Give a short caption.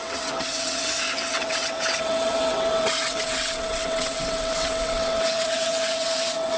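Vacuum cleaner running with a steady motor whine while its hose nozzle sucks debris out of a car's engine bay, with scattered clicks as bits rattle up the hose.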